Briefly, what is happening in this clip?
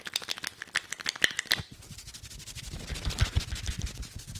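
Hands massaging a head.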